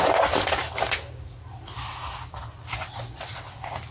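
Rustling and crinkling of a diamond painting canvas and its plastic cover sheet being handled and lifted, loudest in the first second, then softer rustles.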